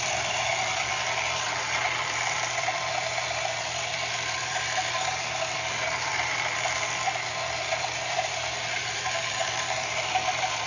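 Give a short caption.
Battery-powered Motorific outboard motor of a 1968 Ideal Boaterific Avenger toy boat running steadily: a small electric motor and its gears giving a continuous buzzing rattle.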